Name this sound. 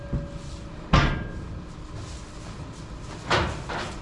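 knocking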